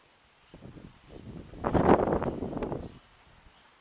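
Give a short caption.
Hoof nippers cutting through a Texas Longhorn cow's overgrown hoof horn.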